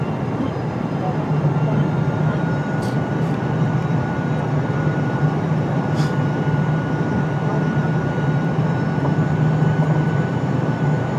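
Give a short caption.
Boeing 787 cabin noise heard from a window seat.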